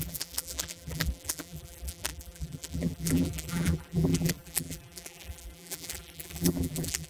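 Wood fire crackling, with frequent sharp pops and snaps. A few dull low thuds come in the middle and one more near the end.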